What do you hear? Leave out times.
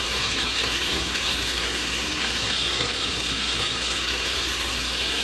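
Kitchen faucet running steadily, its stream splashing into a stainless steel sink.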